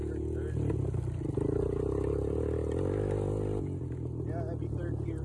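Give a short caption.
Honda TRX250EX quad's single-cylinder four-stroke engine running while riding, its note rising and falling several times as the throttle is worked.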